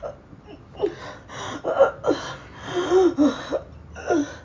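A woman's laboured gasping breaths: several short, strained voiced gasps one after another.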